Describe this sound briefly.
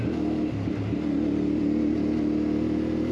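CFMoto 450MT's parallel-twin engine running under way on a dirt track, its note shifting up and down a little as the throttle is worked, over a steady rush of wind and tyre noise.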